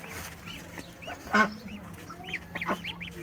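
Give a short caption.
Goslings peeping faintly and often while they feed, with a few short, sharper sounds standing out.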